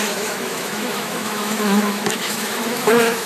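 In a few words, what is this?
honeybees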